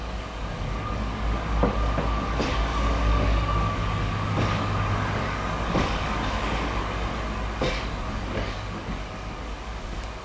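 Diesel multiple unit running slowly past, its diesel engine rumbling steadily and dying away near the end. Its wheels click in pairs over the rail joints, about six clicks in all.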